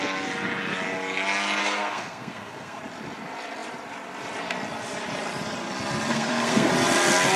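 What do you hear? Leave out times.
Radio-controlled Yak 54 aerobatic model plane flying overhead, its propeller engine repeatedly rising and falling in pitch and loudness through its manoeuvres.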